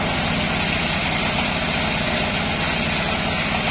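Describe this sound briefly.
Stationary single-cylinder diesel engine running steadily under load, driving a homemade circular saw that rips lengthwise through a coconut-palm log, with a continuous sawing hiss over the engine note.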